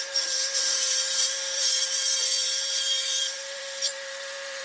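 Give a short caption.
Table saw ripping thin strips from wooden boards: the blade runs with a steady hum while the cutting noise swells with each pass and eases in short gaps between several passes.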